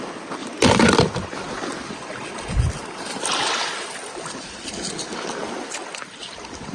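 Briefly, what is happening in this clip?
Small waves washing on a pebble beach, with stones crunching as a hand digs in the gravel.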